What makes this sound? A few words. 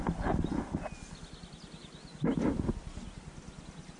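boat hull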